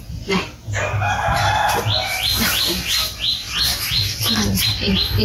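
Chickens calling: a rooster crows about half a second in, followed by a run of quick rising chirps, about three a second, and a few low clucks near the end.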